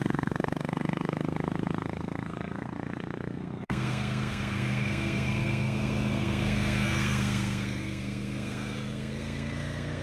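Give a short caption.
Motorcycle engines running as the bikes ride through a hairpin bend one after another, the engine pitch rising and falling as they slow and pull away. The sound changes abruptly a few times as a different bike takes over.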